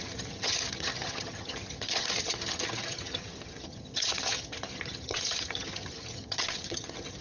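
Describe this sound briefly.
Blocks of white gym chalk crushed and snapped apart by hand in a bed of loose chalk powder: irregular dry crunches and sharp snaps, with soft crumbling between them.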